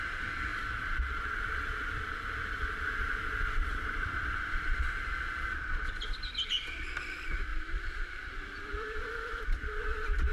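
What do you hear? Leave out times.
Electric go-kart's motor whining under hard driving, the pitch of its whine rising and falling as the kart speeds up and slows through the corners, over a steady low rumble of tyres and chassis.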